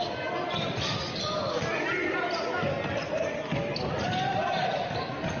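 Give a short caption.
Live basketball game sound in a large hall: a basketball bouncing on a hardwood court amid players' and bench voices calling out.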